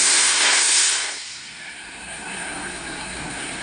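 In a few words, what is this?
model rocket motor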